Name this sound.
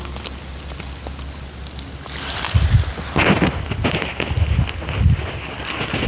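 insects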